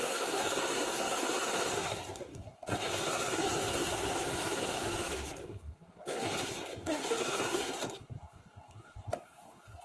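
Singer 4432 sewing machine stitching free-motion embroidery with a darning foot. It runs at full speed in three bursts, each winding down to a stop. Near the end it runs slower and quieter, with a repeating rising whine about two or three times a second.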